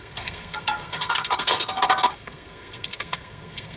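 Pliers clinking, scraping and rattling against the metal casing and corroded cells of a dead 6-volt lantern battery being pried apart: a cluster of sharp metallic clicks with brief ringing about one to two seconds in, then a few lighter clicks.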